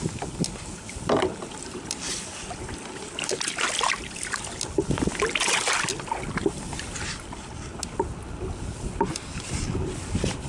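Sea water splashing beside a kayak as a hooked sea bass is taken by hand at the surface, with several sharper splashes about three and a half and five and a half seconds in.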